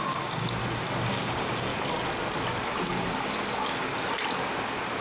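Tender coconut water being poured in a steady stream from a steel vessel into a stainless-steel mixer-grinder jar, splashing and trickling against the metal.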